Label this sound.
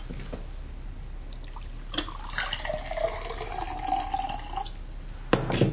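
pouring water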